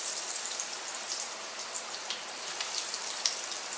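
Breaded chicken croquettes deep-frying in very hot oil: a steady sizzle with frequent sharp crackling pops.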